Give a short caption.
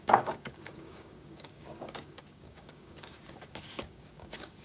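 Pages of a book being turned one after another: quiet, irregular paper rustles and flicks.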